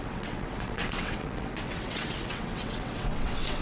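Tarot cards being handled and drawn from the deck: faint rustles and a few light clicks of card stock. A low rumble rises near the end.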